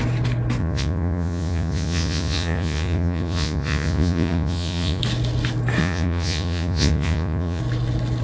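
Painter's tape being peeled slowly off the edge of an acrylic painting, a run of small crackling tears and snaps, over a steady low hum.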